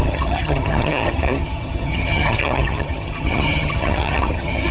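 Wind buffeting the microphone in gusty low rumbles, strongest about a second in, over water slapping against a wooden hydroplane's hull while it sits still with its engine off.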